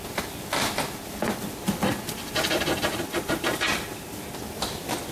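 Light scratches and taps of a kitten's claws on a carpeted cat tree as it shifts and climbs, a string of separate clicks with a quick flurry of them about two and a half to three and a half seconds in.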